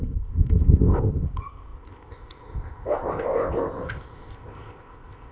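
Dog barking in three loud bursts: one at the start, one about a second in, and one about three and a half seconds in.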